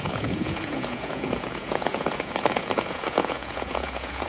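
Steady heavy rain falling: a constant hiss with many small, sharp drop ticks close by.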